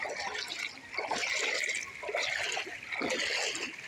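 Floodwater splashing and sloshing in bursts about once a second, the sound of feet wading through it.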